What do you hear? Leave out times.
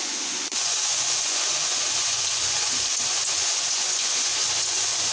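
Oil sizzling steadily in a steel kadai as strips of maida dough deep-fry over a low gas flame, with small scattered crackles.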